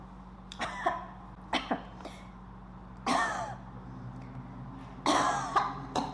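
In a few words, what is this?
cough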